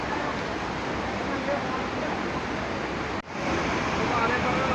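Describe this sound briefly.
Heavy rain pouring down and muddy floodwater rushing along a street: a steady, loud hiss of water.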